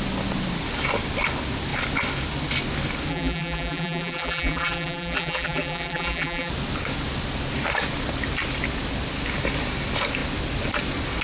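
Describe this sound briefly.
Rubber boots stepping in wet mud and shallow puddle water: irregular squelching, sucking and splashing steps.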